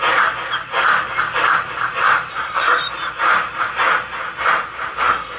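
Steam exhaust chuffs from an HO-scale model steam locomotive's sound system, a steady beat of about one and a half chuffs a second as the engine pulls slowly.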